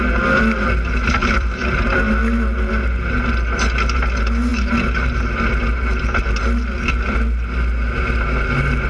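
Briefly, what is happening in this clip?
Polaris RZR side-by-side engine running steadily under way, its pitch rising and falling a little with the throttle, over a constant low rumble.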